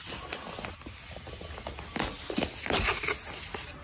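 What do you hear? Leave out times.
Light handling sounds of items being unboxed: scattered soft clicks and taps.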